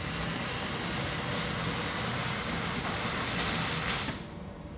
lippstadt, locksmithery/metalworking
recorded june 23rd, 2008.
project: "hasenbrot - a private sound diary"